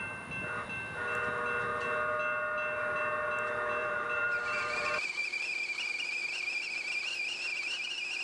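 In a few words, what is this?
crossing bell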